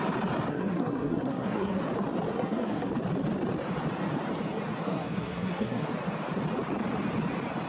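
Steady, even rumble of a Boeing 777-300ER's GE90 jet engines as the airliner rolls along the runway after landing.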